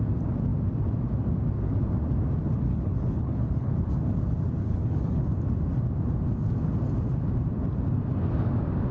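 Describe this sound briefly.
Cabin noise inside an N700 series Shinkansen under way: a loud, steady low rumble from the running gear and the air rushing past.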